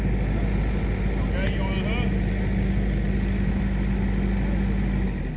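Kubota compact track loader's diesel engine running steadily with a low hum, which drops off shortly before the end.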